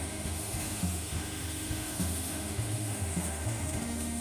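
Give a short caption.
Brush cutter engine running at high speed while its metal blade cuts grass, with a steady high whine over the engine note and a pitch that wavers slightly as the load changes.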